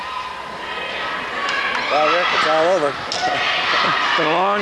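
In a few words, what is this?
crowd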